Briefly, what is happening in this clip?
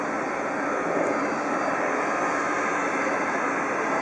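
Jet airliner engines running at taxi power: a steady, even rush of engine noise with a faint low hum running through it.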